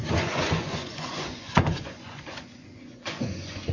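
Handling noise from an NEC AccuSync LCD52VM monitor's casing being worked apart by hand: rubbing and scraping for about the first second, a sharp click, then a few light clicks and knocks.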